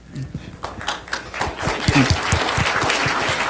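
Audience applauding: a few scattered claps at first, swelling into steady clapping about one and a half seconds in.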